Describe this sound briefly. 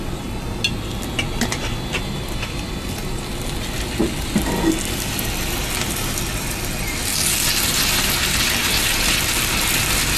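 Mochi rice cakes sizzling as they fry in a nonstick pan on a gas stove, with scattered light knocks of the pan.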